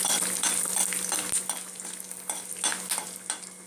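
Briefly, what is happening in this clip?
Peanuts and curry leaves frying in hot oil in a kadai: a steady sizzle full of crackling pops, with stirring in the pan, over a low steady hum.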